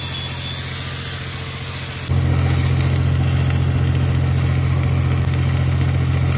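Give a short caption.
Stick welding with 6010 rod: a steady hum of machine running under load, mixed with the arc's crackling hiss. The sound changes abruptly several times.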